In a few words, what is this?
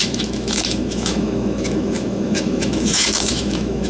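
onion skin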